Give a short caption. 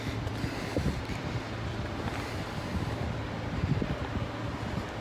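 Wind buffeting the phone's microphone outdoors over a steady low hum.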